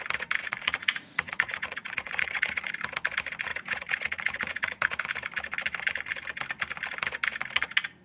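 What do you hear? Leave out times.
Fast typing on a computer keyboard.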